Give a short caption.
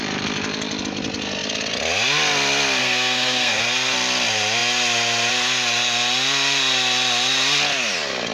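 Tatra Garden MS 215 two-stroke petrol chainsaw pull-started. It fires in a few short sputters.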